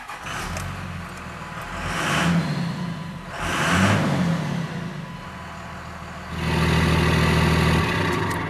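Cummins turbo diesel of a 2001 Dodge 3500 starting up and running, its starter now engaging with the clutch pedal pressed thanks to a Delrin shim on the clutch safety switch. The engine is revved twice, then held at higher revs for about a second and a half before dropping back near the end.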